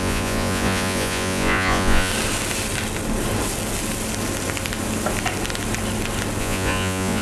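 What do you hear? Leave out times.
Venison fillet sizzling steadily as it sears in a frying pan, with a steady low hum underneath.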